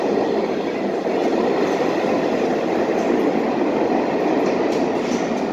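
Vintage Redbird New York City subway train pulling out of an underground station, its steady rolling noise slowly fading as the last car heads down the tunnel.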